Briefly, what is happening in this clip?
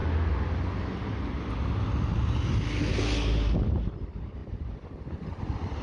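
Road noise from travelling in a vehicle, with wind on the microphone.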